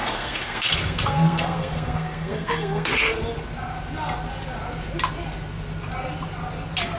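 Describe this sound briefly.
Metal clinks and taps of a brake caliper piston compressor tool being worked against and removed from a brake caliper, a few sharp clinks standing out. A low steady hum runs underneath.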